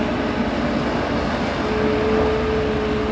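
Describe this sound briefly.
A vehicle engine running steadily.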